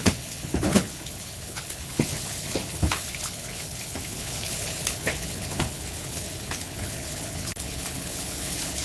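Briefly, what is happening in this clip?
Whole sea bass shallow-frying in hot oil in a frying pan: a steady sizzle with scattered crackles of spitting oil.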